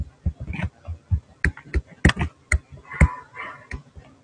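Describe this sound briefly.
Stylus clicking and tapping on a pen tablet while handwriting: an irregular run of sharp, light clicks with short gaps between them.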